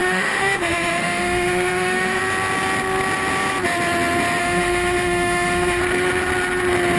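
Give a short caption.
Kawasaki ZX-10 superbike's inline-four engine, heard from a camera mounted on the bike at racing speed.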